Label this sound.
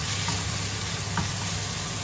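stir-fry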